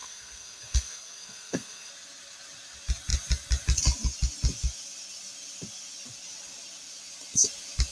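Computer keyboard keys clicking while a video editor is stepped forward frame by frame: a few separate presses, then a quick run of about ten in under two seconds, then a few more.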